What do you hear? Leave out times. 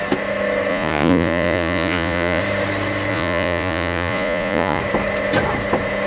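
Hoover Dynamic Next front-loading washing machine in its wash cycle.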